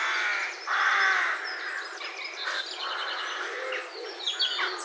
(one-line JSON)
{"title": "Mathry, UK - Mabws Bridge Rookery", "date": "2016-07-17 05:30:00", "description": "Recorded at Mabws Bridge Caravan Park using a Zoom H4 & its built in microphones. Weather conditions were good, bright, clear with just a few patches of early morning mist. Recorded around the time the Rooks were waking & before they headed off to the surrounding fields for the day.", "latitude": "51.94", "longitude": "-5.09", "altitude": "76", "timezone": "Europe/London"}